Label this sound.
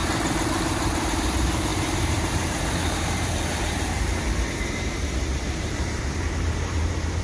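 truck engine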